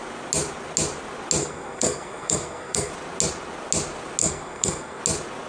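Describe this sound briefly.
A sharpened nail tapped with a cast bronze finger hammer, punching texture into carved wood.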